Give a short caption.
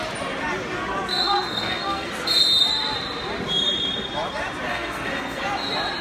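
Crowd talking and calling out in a gymnasium, many voices overlapping.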